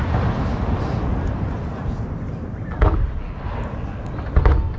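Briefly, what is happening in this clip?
Fireworks display going off: about eight sharp bangs at irregular intervals, with a low rumble lingering between them.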